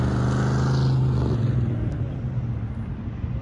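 Pickup truck driving past on the road, its engine and tyres loudest about half a second in and then fading as it moves away.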